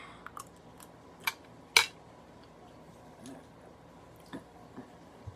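Eating utensils clinking against dishes in a few sharp, separate clinks, the two loudest about a second and a half and two seconds in, with fainter ones near the end.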